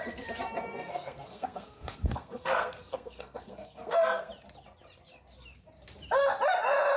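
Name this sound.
rooster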